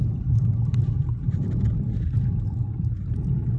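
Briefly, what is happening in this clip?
Underwater sound picked up by a submerged camera.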